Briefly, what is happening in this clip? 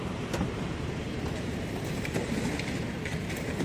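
Engine of a concrete mixer with a lift hoist running steadily, a loud continuous mechanical noise with a low hum under it.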